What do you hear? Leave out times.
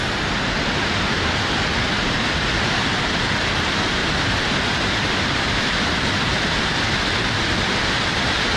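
Shiraito Falls, many thin streams of spring water falling about 20 m into a pool, rushing in a steady even roar.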